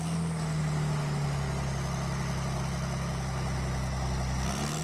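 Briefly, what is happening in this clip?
Big turbo diesel engine of a heavy wheeled machine idling steadily.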